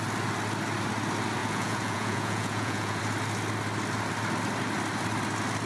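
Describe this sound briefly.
Rotochopper wood grinder running steadily while it grinds wood into coloured mulch.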